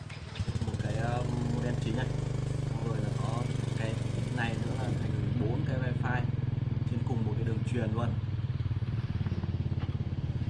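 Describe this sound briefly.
Motorbike engine running steadily as it is ridden, heard from the rider's seat, with a voice talking over it at times.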